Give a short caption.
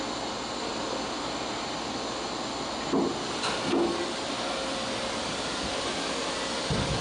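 Daewoo ACE-H80 horizontal machining center's automatic pallet changer cycling.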